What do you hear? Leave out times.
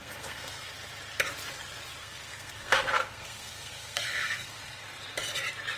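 Meat, peppers and tomatoes sizzling in a wide, shallow frying pan.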